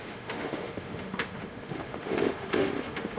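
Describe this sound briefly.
Two people kissing close to the microphone: scattered lip-smack clicks and rustling of clothing.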